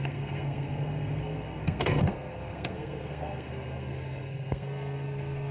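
Hot-air rework station blowing and humming steadily, used to heat a keypad phone's CPU and dry out water damage. A brief clatter of handling comes about one and a half seconds in, with a couple of light clicks later.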